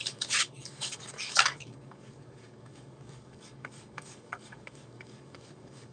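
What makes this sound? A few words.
paper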